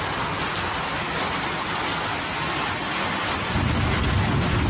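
A steady hiss with no words. About three and a half seconds in, a low rumble joins it and grows louder.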